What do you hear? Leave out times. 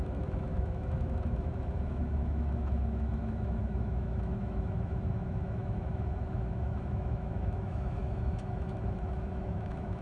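Cabin noise of a Cessna Citation CJ2 rolling out and taxiing after landing: a steady low rumble with the whine of its twin Williams FJ44 turbofans.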